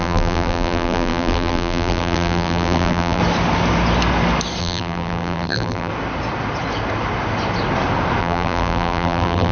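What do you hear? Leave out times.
Steady rumble of passing road traffic that swells and fades.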